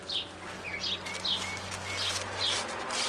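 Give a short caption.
Small birds chirping repeatedly in short, high notes throughout.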